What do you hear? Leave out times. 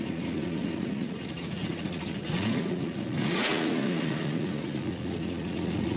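Saleen S281 Mustang's V8 idling through its exhaust and being revved in quick blips while parked. The pitch climbs and falls back several times.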